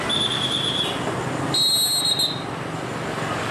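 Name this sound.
whistle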